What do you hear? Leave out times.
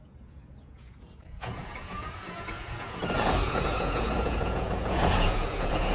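Komatsu D155A bulldozer's diesel engine being started.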